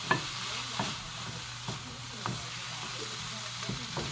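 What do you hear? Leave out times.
Garlic, tomato and mushrooms sizzling steadily in a frying pan while being stirred with a wooden spoon, with scattered scrapes and light knocks of the spoon against the pan.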